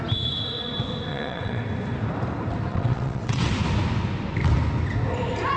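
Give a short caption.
Volleyball rally in a large indoor hall: the ball is struck again and again with sharp smacks.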